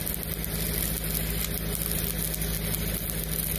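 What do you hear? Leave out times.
Lincoln Pipeliner 200D engine-driven welder's diesel engine running steadily under load, with the sizzle of a stick-welding arc laying an uphill weave bead on pipe.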